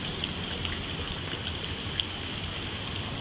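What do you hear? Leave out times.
Steady hiss of heavy monsoon rain falling, with a few sharp ticks of drops.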